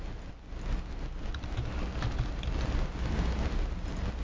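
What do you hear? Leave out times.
Loud steady hiss and crackle with a low hum underneath: the noise floor of a poor-quality microphone, heard with no voice over it.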